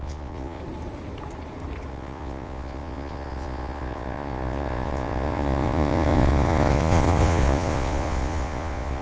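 Road traffic passing close by: a vehicle's engine and tyre noise swell to a peak about six to seven seconds in and then ease off, over a steady low rumble.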